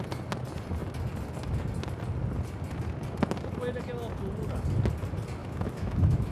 Porto, west corner of the city, at the pier - flag pole drummers
a row of flag poles trembling in the wind. steel cables drum on the poles. flags flap fiercely. person talking on the phone.